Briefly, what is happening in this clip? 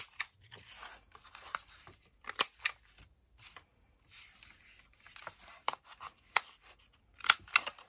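Hand-held corner rounder punch (X-Cut) snapping shut as it clips paper corners: about half a dozen sharp clicks at irregular intervals, with soft paper rustling between them.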